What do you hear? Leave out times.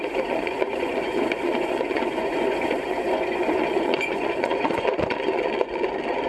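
Towed hay rake rattling steadily as its tine reel turns and the frame jolts over the field, with a tractor engine running under it.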